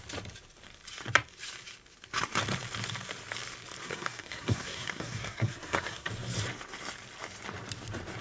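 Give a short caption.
Reformed gym chalk blocks being crushed and crumbled by hand into loose chalk powder: crunchy, gritty crackling in irregular clusters, with some dull thuds as the hands press into the powder.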